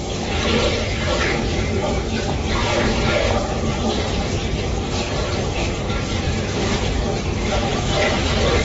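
Water running faintly as paintbrushes are rinsed out, to clear the paint before new colours.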